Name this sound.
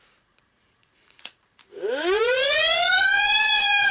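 siren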